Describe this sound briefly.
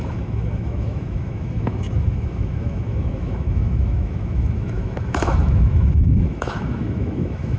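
Cricket bat striking balls in practice nets.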